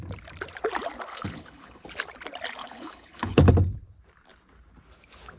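Pelican kayak drifting on a river: water splashing and dripping against the hull, with two loud knocks on the hull, one at the start and one about three and a half seconds in.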